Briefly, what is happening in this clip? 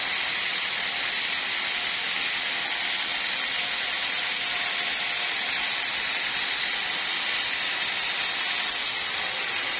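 Band sawmill cutting a teak log lengthwise, its blade running steadily through the wood with a continuous high hiss and a thin steady whine.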